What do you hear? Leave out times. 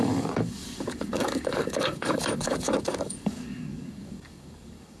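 Quick metal clicks, clinks and scrapes as a metal disc is set into a van's floor lashing point and screwed down with a star Allen key.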